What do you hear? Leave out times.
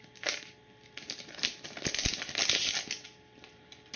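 Foil booster pack wrapper of Magic: The Gathering cards crinkling as it is handled and opened by hand, in irregular bursts with quieter gaps between them.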